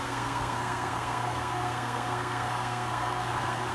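CNC milling machine running: a steady low hum with a high, even whine from the spindle.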